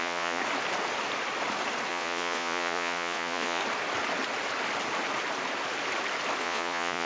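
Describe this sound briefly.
Shallow mountain creek running over rocks: a steady, even rush of water.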